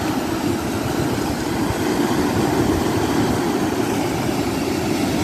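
Steady rushing roar of ocean surf breaking on granite rocks, mixed with wind buffeting the microphone.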